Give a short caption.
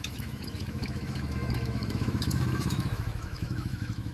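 Battered chicken pieces deep-frying in a kadai of hot oil, crackling and popping.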